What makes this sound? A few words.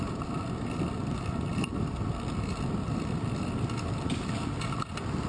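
wind noise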